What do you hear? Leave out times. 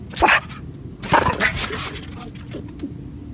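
Small dog barking: a string of short, sharp barks.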